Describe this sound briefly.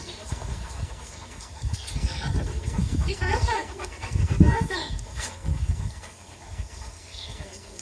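Shelter dogs barking in their kennels.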